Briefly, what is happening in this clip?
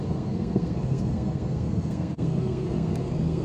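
Steady jet engine and cabin noise heard inside an airliner as it taxis, with a strong low hum.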